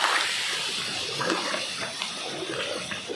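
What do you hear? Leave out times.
River water splashing and rushing around a small paddled wooden boat.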